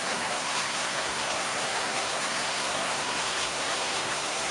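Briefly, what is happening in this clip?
Heavy hail mixed with rain pelting paving, a path and garden plants in a steady, dense patter.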